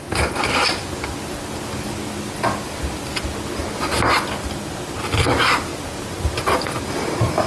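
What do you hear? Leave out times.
Kitchen knife cutting a tomato on a wooden cutting board, each cut ending in a knock of the blade on the board.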